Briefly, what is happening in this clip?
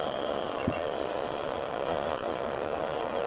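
Steady background hiss.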